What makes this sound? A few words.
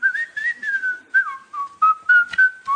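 whistling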